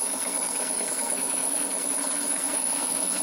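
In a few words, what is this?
model steam engine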